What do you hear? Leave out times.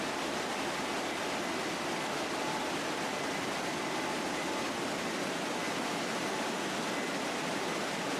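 WashTec rollover car-wash dryer blowers running, a loud steady rush of air with a faint high whine from the fans, as the gantry travels over the car.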